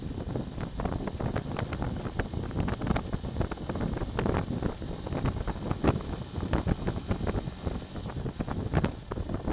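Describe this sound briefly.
Wind buffeting the microphone of a camera on a moving motorcycle at about 40 km/h, with irregular thumps over the engine and road noise.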